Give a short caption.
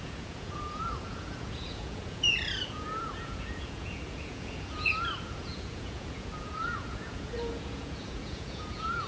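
Female Alexandrine parakeet begging for food from the male.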